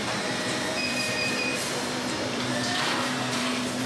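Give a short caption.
Steady mechanical whir of drink-shop machinery.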